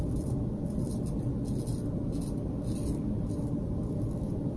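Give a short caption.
Cardinham Killigrew shavette blade scraping through lathered stubble in short, light strokes, over a steady low room hum.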